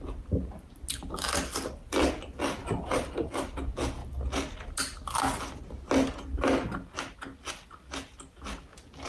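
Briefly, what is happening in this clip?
Close-miked eating: irregular crunchy bites and chewing of a meal of braised crab, raw chili and rice eaten by hand.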